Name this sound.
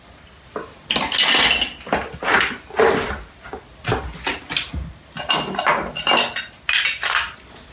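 hand tools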